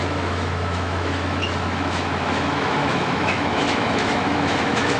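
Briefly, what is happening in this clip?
Loram C21 rail grinder passing close at low speed: a steady diesel engine drone under the noise of wheels rolling and clicking over rail joints.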